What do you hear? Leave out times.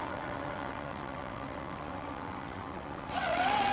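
Eltec tracked feller buncher's engine and hydraulics running steadily.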